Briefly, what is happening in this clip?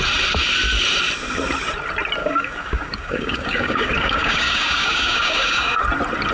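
Scuba diver breathing through a regulator underwater.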